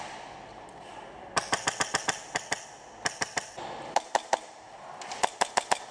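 Airsoft gun firing strings of sharp shots. A quick run of about nine starts about one and a half seconds in, then groups of three or four follow over the next few seconds.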